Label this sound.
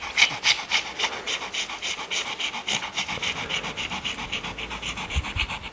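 dog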